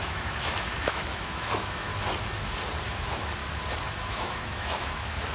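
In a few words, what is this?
footsteps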